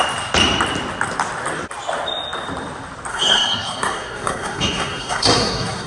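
Table tennis ball striking the table and bats: a series of sharp clicks and short high pings, spaced irregularly about a second apart.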